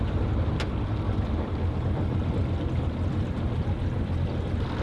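Engine aboard a bowfishing boat running with a steady low drone, with one light click about a second in.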